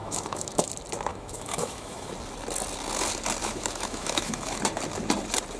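Large cauliflower leaves being handled and bent back by gloved hands: irregular crackling and rustling with sharp little snaps.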